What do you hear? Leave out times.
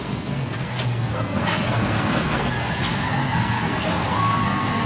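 A roller coaster train rumbling along its wooden track as it climbs the first hill.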